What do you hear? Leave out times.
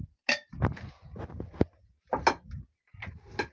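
Kitchen crockery clatter: a serving spoon scraping and knocking in a metal cooking pot, and plates clinking as they are set down on a table.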